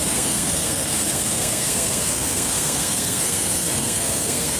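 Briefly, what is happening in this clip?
Waterfall pouring down a steep rock face: a loud, steady rush of white water.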